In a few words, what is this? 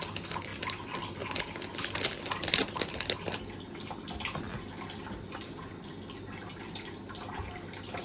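plastic bag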